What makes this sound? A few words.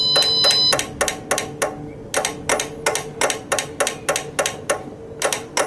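alarm system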